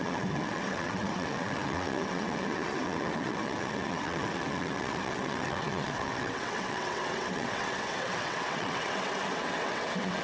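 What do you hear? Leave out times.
Passenger train running along the line, a steady rumble of wheels on rails and running gear heard from the driver's cab.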